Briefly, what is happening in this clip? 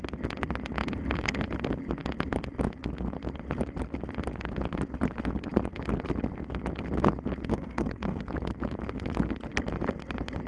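Wind buffeting the microphone: a steady rumble with frequent small knocks and rattles throughout.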